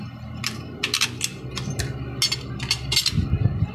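Sharp metal clicks and clinks, about a dozen, from an aluminium plate, a screw and a nut being handled against a plastic bottle cap. A steady low hum runs underneath, and a louder low rumble comes in near the end.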